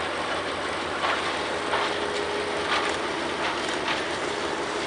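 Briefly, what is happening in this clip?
Narrow-gauge diesel train rolling over a trestle bridge.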